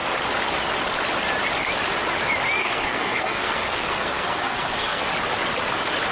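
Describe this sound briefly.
A mountain stream and waterfall making a steady, even rush of running water, with faint high chirps now and then.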